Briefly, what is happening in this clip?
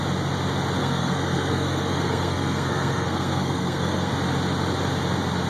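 A light plane's engine and propeller drone steadily, heard inside the cockpit with a constant rush of air noise during the final approach to landing.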